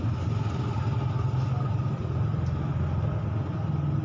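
An engine idling steadily: a continuous low drone.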